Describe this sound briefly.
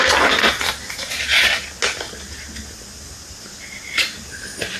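Packaging being handled and unwrapped.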